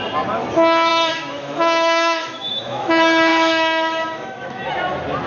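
Three blasts of a horn sounded among the crowd at a steady pitch, the third one the longest, over background crowd voices.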